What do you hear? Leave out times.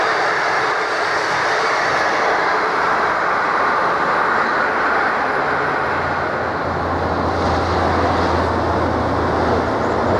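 Diesel passenger trains running past on the rails, with a steady noise of wheels and running gear.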